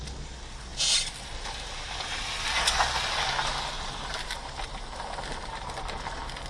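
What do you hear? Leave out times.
A car driving slowly on a dirt road, heard from inside the cabin.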